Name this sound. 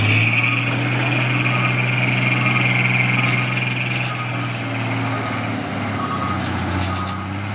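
truck engine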